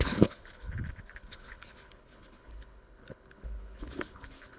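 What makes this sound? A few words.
plastic wrapping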